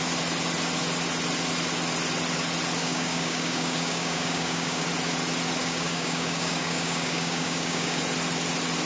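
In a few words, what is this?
motor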